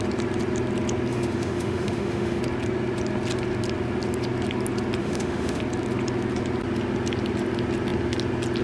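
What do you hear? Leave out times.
A cat licking a lickable paste treat from a squeeze tube: many small, quick wet licking clicks over a steady low hum.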